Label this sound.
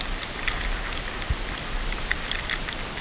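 skis in snow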